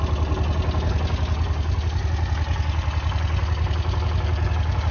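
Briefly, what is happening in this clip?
Yamaha TRX850 parallel-twin motorcycle engine idling steadily through its chrome silencer.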